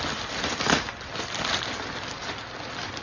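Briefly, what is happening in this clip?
Plastic mailer bag and clear plastic bags crinkling and rustling as a parcel is opened and unpacked by hand, with irregular crackles throughout.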